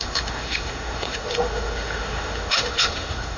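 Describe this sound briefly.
Close-up eating sounds: scattered sharp smacks and clicks of chewing and of fingers tearing crispy fried chicken, with a faint steady hum underneath.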